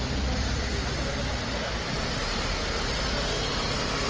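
City street traffic: a steady low rumble of passing cars.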